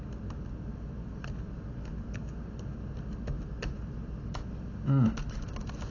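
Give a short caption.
Computer keyboard keystrokes, sparse and irregular, as a password is typed at a terminal prompt.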